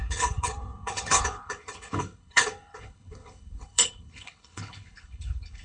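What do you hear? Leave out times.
Metal dishes clinking and knocking as they are washed by hand, with water poured from a metal kettle splashing into a metal bowl.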